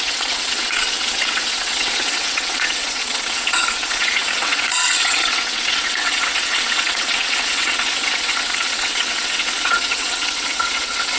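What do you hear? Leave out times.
Hot oil sizzling steadily around potato fries and chicken nuggets frying in a pan.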